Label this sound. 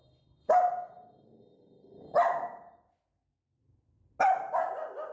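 dog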